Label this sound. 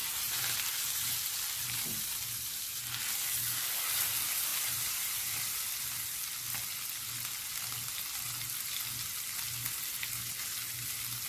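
frying meat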